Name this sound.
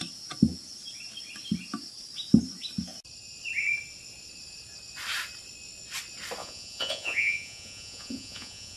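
knocking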